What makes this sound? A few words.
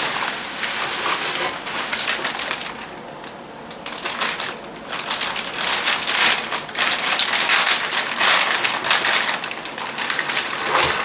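bubble wrap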